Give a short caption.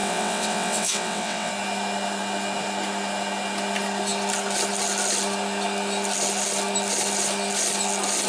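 Industrial sewing machine running as it stitches fabric: a steady motor hum under short, repeated runs of needle clatter.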